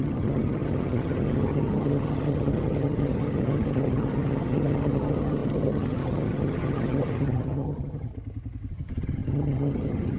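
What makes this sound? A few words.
vehicle engine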